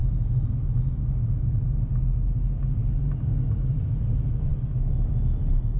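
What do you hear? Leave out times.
Car driving slowly on city streets: a steady low rumble of engine and road noise.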